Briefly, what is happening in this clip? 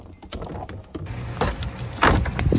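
Many balls rolling and clattering down a marble run of handmade slopes and a rain gutter: a dense stream of clicks and knocks.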